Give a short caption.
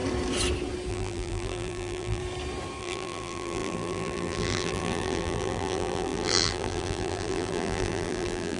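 Electric motor and geared drivetrain of a six-wheel RC rock crawler whining steadily at crawling speed. Scattered knocks and clatters come from its tyres and chassis on rock.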